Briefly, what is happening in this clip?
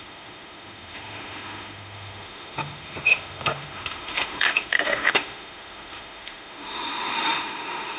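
Plastic Lego pieces handled close to the microphone.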